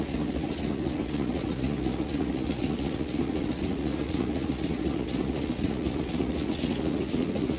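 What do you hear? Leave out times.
Steady mechanical rumble of milking parlour machinery.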